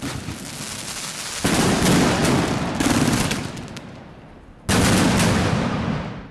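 Aerial fireworks firing in fast volleys: a dense run of bangs and crackle. It jumps louder about one and a half seconds in, again near three seconds and near five seconds, then cuts off suddenly just before the end.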